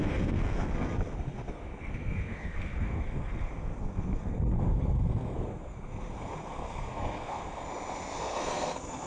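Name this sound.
wind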